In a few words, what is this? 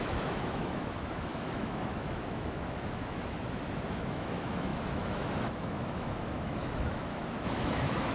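ocean surf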